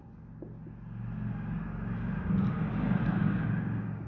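A passing vehicle's rumble: a low noise that swells over the first couple of seconds, peaks about three seconds in, then begins to fade.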